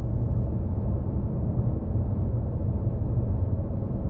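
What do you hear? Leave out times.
A car driving at highway speed on an interstate: a steady low rumble of tyre and road noise.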